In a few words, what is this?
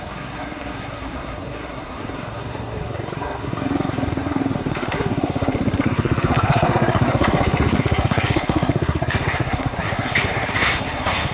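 vehicle engine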